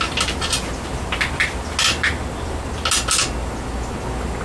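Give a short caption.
Scattered, irregular sharp clicks and light metallic taps, a few louder than the rest: a thin metal wall plate being handled and shifted against a wall.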